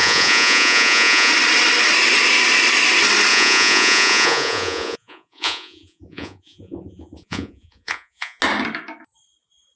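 Countertop blender running steadily while blending a milkshake, then winding down and stopping about five seconds in. After it, a few short knocks and clunks as the plastic blender jug is handled on its base.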